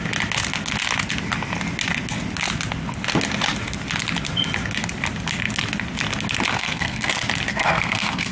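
Magic: The Gathering Legends booster pack wrapper crinkling and crackling as gloved fingers pick and pull at its crimped seal, a pack that is hard to open with gloves on. Many short, irregular crackles.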